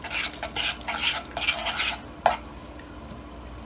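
A spoon stirring thin flour-and-water batter in a glass bowl, with irregular scraping and clinking strokes against the bowl. The stirring stops about two and a half seconds in with one sharper knock.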